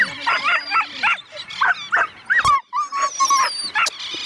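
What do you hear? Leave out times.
Greyhounds yelping and whining, a rapid string of short high cries that keeps on without a break.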